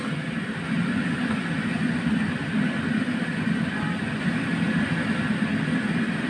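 Crabs deep-frying in a wok of bubbling oil, sizzling steadily over a loud, steady low rumble from the kitchen's gas wok burner and hood.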